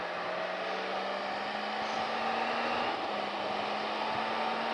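Motorcycle riding at road speed: steady wind rush over the windscreen and helmet with a low, steady engine drone underneath, growing slightly louder as the bike gets up to speed.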